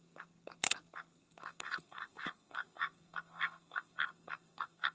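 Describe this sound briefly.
Mallard ducks quacking close up in quick runs of short repeated calls, with two brief lulls.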